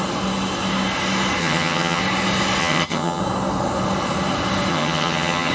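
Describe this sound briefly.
Airbus A319's CFM56 turbofan engines running at taxi power: a steady jet whine over a low hum.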